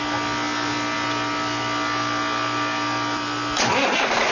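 A steady machinery hum with several held tones. About four seconds in it gives way abruptly to the louder, rougher sound of the Caterpillar C18 marine diesel running, started to check the raw-water side for leaks after the flush.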